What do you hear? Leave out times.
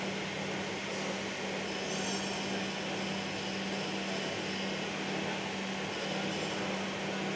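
Steady hum of factory machinery: a constant low drone under an even hiss, unchanging throughout.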